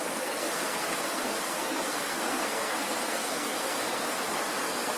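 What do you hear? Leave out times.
Kirowa Woda mountain stream rushing over a stony bed in small riffles: a steady, even noise of running water.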